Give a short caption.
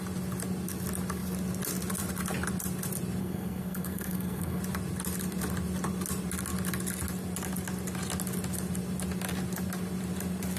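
A cockatiel pecking and prying at the plastic keys of a laptop keyboard and stepping across them, making irregular clicks and taps like uneven typing. A steady low hum runs underneath.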